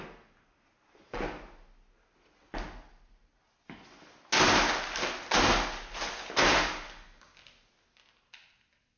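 A series of hopping landings on a tiled floor: three lighter thumps about a second and a half apart, then three louder stomps about a second apart as a paper letter is jumped on and crushed.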